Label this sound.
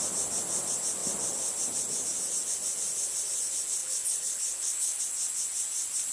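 cricket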